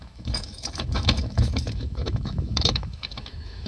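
Keys and a door latch clicking and rattling as the ice-fishing house door is worked open, over a low rumble of wind on the microphone.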